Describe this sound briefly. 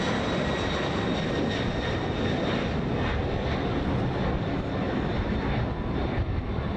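Boeing 767-300 airliner's twin jet engines at takeoff thrust as it lifts off and climbs away.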